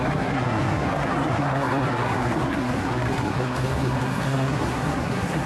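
Steady gas-station forecourt ambience: a low, even engine-like hum with a wash of traffic noise.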